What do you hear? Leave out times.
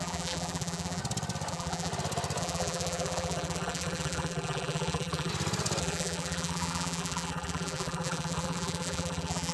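Engine of a walk-behind mini power tiller running steadily with a fast even beat, just after being started.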